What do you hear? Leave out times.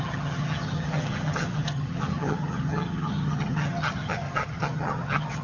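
A dog panting.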